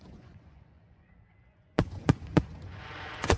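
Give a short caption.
Professional aerial display shells launching from racks of mortar tubes at close range: a rapid, irregular run of sharp bangs, some single and some in quick clusters, with a hissing crackle between them.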